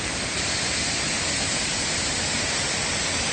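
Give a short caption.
Waterfall and mountain stream: a steady, even rush of water pouring over rocks into a pool.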